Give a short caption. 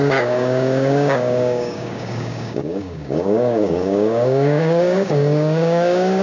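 Yamaha Tracer 9 GT's inline three-cylinder engine pulling hard up through the gears, its note rising in each gear and stepping down at every upshift.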